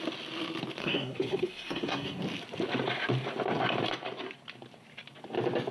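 Clear plastic bag crinkling and rustling around a portable speaker as it is lifted out of a cardboard box and handled, with cardboard being moved. The rustling eases off about four seconds in, then comes back in a short burst near the end.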